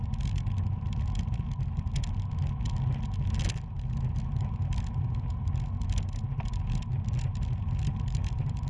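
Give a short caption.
Wind rushing over the microphone of an action camera on a moving road bike, a loud, steady low rumble, with frequent small clicks and rattles from the bike over the road and a faint steady whine underneath.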